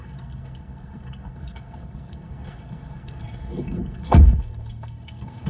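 Eating sounds: faint wet chewing and smacking over the car cabin's quiet background, then two loud, sharp thumps about a second and a half apart near the end.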